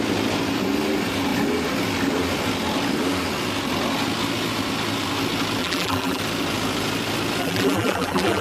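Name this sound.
racing engine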